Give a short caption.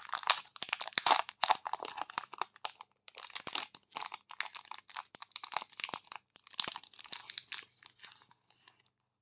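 Plastic wrapper of a Joy Nut chocolate-covered dessert bar crinkling and tearing as it is opened by hand close to the microphone.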